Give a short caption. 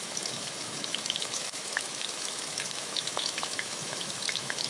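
Eggplant slices shallow-frying in hot oil in a pan, sizzling and crackling steadily.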